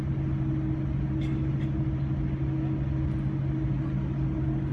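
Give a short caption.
Cabin noise inside a Boeing 787-9 taxiing on idle engines: a steady low rumble with a constant two-note hum that neither rises nor falls.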